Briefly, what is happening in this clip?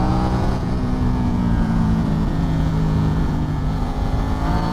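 KTM 790 Duke's parallel-twin engine through an Arrow Pro-Race exhaust, heard while riding, its pitch climbing and falling again and again as the bike accelerates and backs off through the bends.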